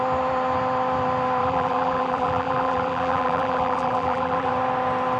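Football commentator's long drawn-out "Gooool" goal shout, held on one steady note and sliding down in pitch just after the end, over a stadium crowd's noise.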